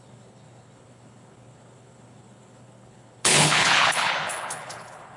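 A single rifle shot from a suppressed AR-15, about two-thirds of the way in. The report dies away over about two seconds, with a few sharper cracks in its tail.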